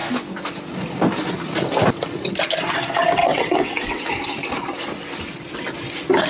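Water poured from a plastic bottle into a drinking glass, with scattered sharp clicks through it.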